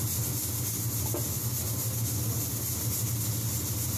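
Steady low hum and hiss of a household machine running, with one light clink a little over a second in.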